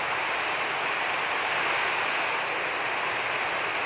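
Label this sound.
hiss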